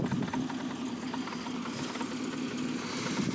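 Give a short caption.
UAZ-469 off-roader's engine idling steadily.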